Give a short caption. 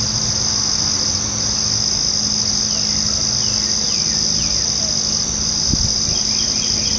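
Steady high-pitched chorus of night insects.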